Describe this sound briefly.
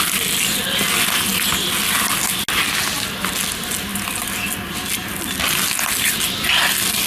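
A hand squishing and kneading a sticky banana, wheat-flour and jaggery-syrup dough in a clay pot: a wet, crumbly rustling with small clicks.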